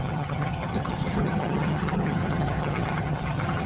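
Cream sauce bubbling in a frying pan at a boil, soft scattered pops over a low steady hum.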